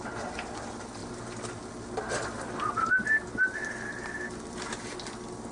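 A few short whistled notes stepping upward, ending in one held note, over a faint steady background hiss.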